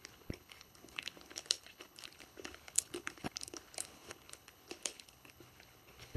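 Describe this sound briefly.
Slime being mixed, lifted and stretched by hand through foam: scattered small sticky clicks and crackles.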